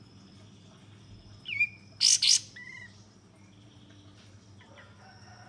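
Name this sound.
bulbul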